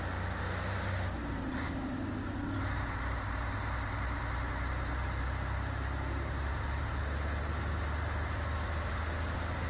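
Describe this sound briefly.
Nissan Diesel KG48U truck crane's 12.5-litre PF6TB turbocharged intercooled diesel engine running under way with the manual gearbox, a steady heavy drone.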